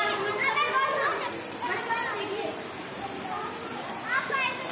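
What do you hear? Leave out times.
A group of children shouting and calling out to each other as they play in a swimming pool, several high voices overlapping throughout.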